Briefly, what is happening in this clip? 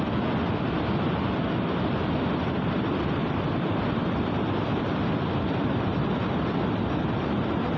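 Muddy floodwater rushing through the open spillway gates of a dam in a steady, unbroken torrent, the dam releasing water at high flood discharge.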